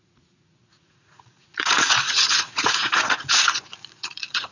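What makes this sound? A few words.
pen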